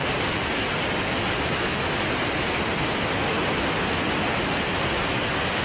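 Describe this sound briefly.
Steady, loud rush of wind over a microphone mounted outside on a Comco Ikarus C42 ultralight in flight, with no engine tone standing out.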